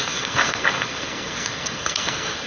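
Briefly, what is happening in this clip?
Pages of a large pulpit Bible being turned and smoothed flat: faint, scattered paper rustles and soft flicks.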